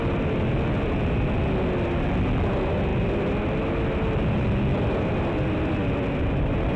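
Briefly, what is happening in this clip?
Brushless motors of an LKTR 120 FPV racing quadcopter in flight, their whine rising and falling in pitch with the throttle over a heavy hiss, with a steady high tone behind.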